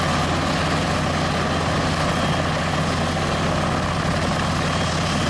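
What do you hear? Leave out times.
NHIndustries NH90 twin-turboshaft helicopter running steadily on the ground with its main rotor turning, a loud, even mix of rotor and engine noise.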